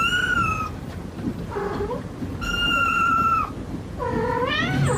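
Kittens mewing: three thin, high-pitched mews about a second long each, the last one rising in pitch, with a fainter short call between them.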